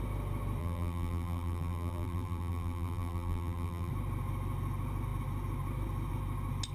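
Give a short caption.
Racing motorcycle engine noise, its pitch rising and falling, under a steady low rushing rumble.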